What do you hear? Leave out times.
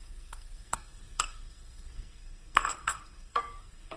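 Ginger-garlic paste sizzling in hot oil in a nonstick frying pan, with a spoon and a wooden spatula knocking and scraping against the pan as it is stirred.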